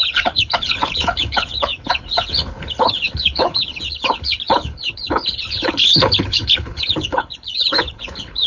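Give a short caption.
A brood of young chicks peeping continuously in high, overlapping cheeps.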